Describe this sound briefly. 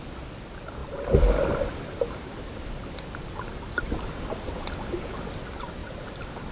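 Underwater sound picked up by a camera on a freediving dive.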